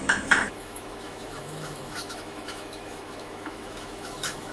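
Steel spoon clinking and scraping against a stainless-steel kadhai while stirring a thick masala paste: two clinks near the start, then faint scattered ticks.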